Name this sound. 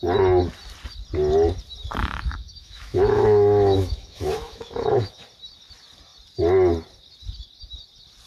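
camel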